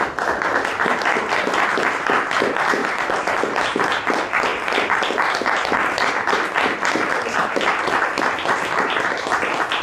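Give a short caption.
Audience applauding.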